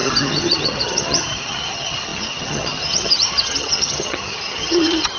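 Forest ambience: a steady high insect drone with a second, lower one beneath it, and runs of short high chirps from birds. The highest drone cuts off suddenly near the end.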